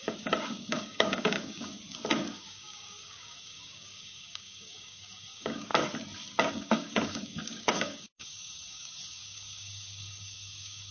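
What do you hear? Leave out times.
Chopped onion and green chilli sizzling in oil in a frying pan, stirred with a wooden spatula that scrapes the pan in bursts.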